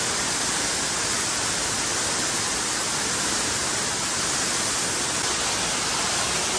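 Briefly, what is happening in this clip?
Waterfall and the stream below it: a steady, unbroken rush of falling and running water.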